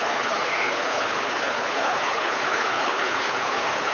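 Steady street traffic noise with faint voices mixed in.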